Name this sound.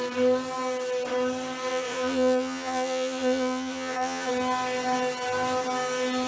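multi-tool sander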